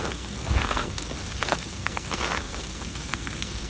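Salmon fillets sizzling in oil in a frying pan, with scattered crackles and pops.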